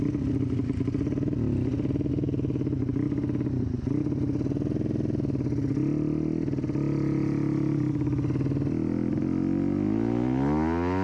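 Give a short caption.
Motorcycle engine, a Yamaha Jupiter engine in a Honda Win trail bike, running under load, its revs rising and falling as the throttle is worked.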